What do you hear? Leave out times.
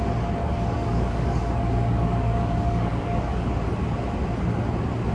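Odakyu 8000 series electric train running along the line, heard from inside the cab: a steady low rumble of the running gear on the rails.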